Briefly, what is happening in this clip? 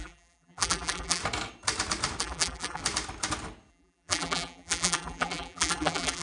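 Zeta manual typewriter being typed on.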